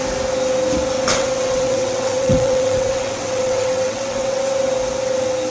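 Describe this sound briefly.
A steady machine hum with one held tone, over a soft hiss.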